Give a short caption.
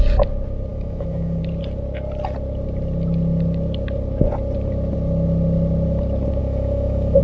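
Underwater sound picked up by a submerged camera: a steady low mechanical hum.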